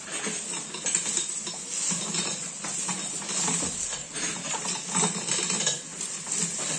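A cow eating dry hay from a wooden trough: irregular rustling of straw and crunching as it pulls up mouthfuls and chews.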